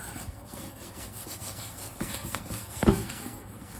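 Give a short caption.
Kate Spade pebble-leather bucket bag being handled and wiped on a table: leather rubbing and scuffing, with a few knocks as the bag and its hardware are moved.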